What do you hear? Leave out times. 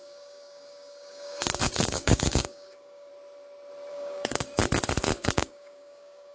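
MIG welder tacking thin sheet steel.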